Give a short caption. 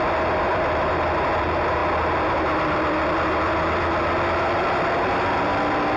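Kawasaki inline-four sport motorcycle engine and exhaust on the move, heard close to the silencer, its revs rising and falling again and again through the bends over a steady rush of wind.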